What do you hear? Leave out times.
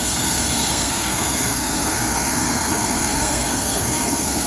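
Steam locomotive hissing steam, a steady, unbroken hiss.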